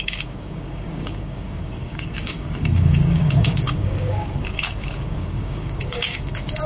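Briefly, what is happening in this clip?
Irregular small plastic clicks and clatter as a Takara Tomy B-48 Xeno Xcalibur Beyblade Burst top is snapped together and handled.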